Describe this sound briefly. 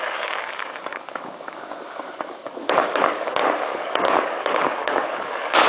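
Many fireworks going off together: overlapping bangs and crackling that come in waves.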